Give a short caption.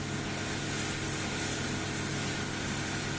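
Small motorboat's engine running steadily under way, with wind and water rushing past the hull.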